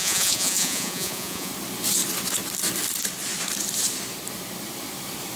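Plastic-wrapped stickers crinkling and crackling as they are handled, in two clusters of quick crackles about a second long and a lone one later, over a steady low hum.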